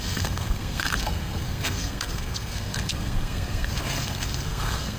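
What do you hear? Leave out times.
Irregular clicks, crackles and scrapes as a landed red-tail catfish is handled in a mesh landing net on a concrete bank, over a steady low background noise.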